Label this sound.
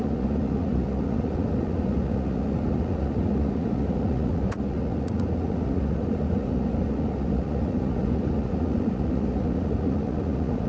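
vehicle engine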